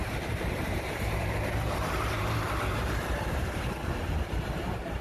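Road and wind noise from a moving car: a steady low rumble with a hiss over it, swelling from about a second in to about four seconds in.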